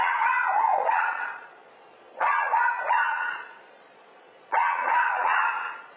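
Puppy barking in three volleys of about three quick, high yaps each, with a pause of roughly a second between volleys.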